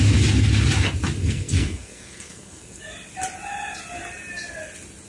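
A low rumble that stops suddenly about one and a half seconds in, then a rooster crowing faintly for nearly two seconds.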